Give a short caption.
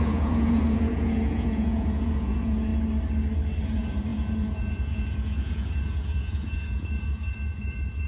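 Loaded grain hopper cars of a freight train rolling past, steel wheels running on the rail.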